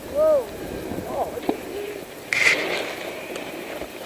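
Outdoor murmur with a few brief, faint voices calling out from people on the slope, and a short hiss about two and a half seconds in.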